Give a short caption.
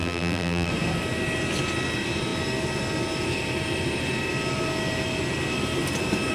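Steady jet aircraft whine on the airport apron, several held tones over a loud rush.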